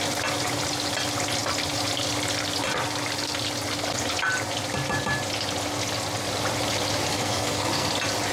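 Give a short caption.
Food sizzling in a hot pan as it is stir-fried.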